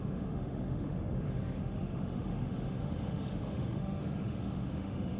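Ship's engine running with a steady low rumble.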